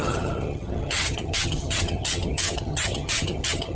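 Makeup setting spray misted from a pump bottle: a run of about nine quick, faint puffs, roughly three a second, starting about a second in.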